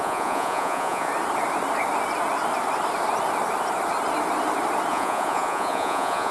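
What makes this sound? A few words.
outdoor ambience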